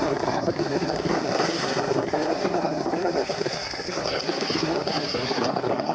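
Steady wind buffeting the microphone, mixed with the rush of choppy water along the hull of a small sailboat under way.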